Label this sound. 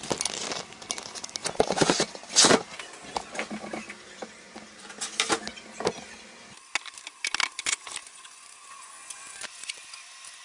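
power tool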